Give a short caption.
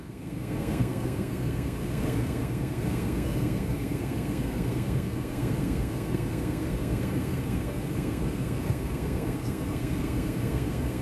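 Steady low rumble of a Boeing 757-200 heard inside the passenger cabin: engine and airflow noise.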